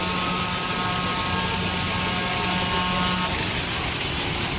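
Heavy rain pouring onto a wet city road, with traffic passing through the water. A steady single-pitch vehicle horn is held and stops about three and a half seconds in.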